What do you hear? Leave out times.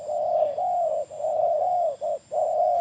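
Spotted doves cooing.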